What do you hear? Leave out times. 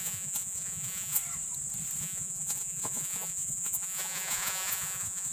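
Steady high-pitched drone of insects.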